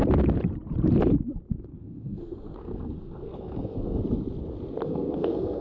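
Water heard by a kayaker's helmet camera: first a loud, muffled churning with bubbling while the camera is underwater, cutting off about one and a half seconds in as it comes up. Then the steady rush of a brown-water rapid, with a few sharp paddle splashes near the end.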